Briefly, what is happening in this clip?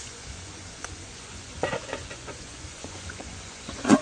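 Eel pieces deep-frying in hot oil in a wok: a steady sizzle, with a few short knocks as a wooden spoon stirs them.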